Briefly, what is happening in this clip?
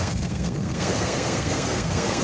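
Fast mountain stream rushing over boulders: a loud, steady rush of whitewater.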